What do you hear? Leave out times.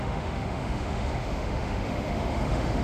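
Jet airliners on landing approach.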